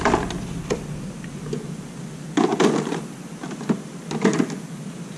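Clear rigid plastic clamshell packaging being opened and handled: short clicks and crackles of plastic, in a few brief clusters at the start, about 2.5 s in and about 4.2 s in.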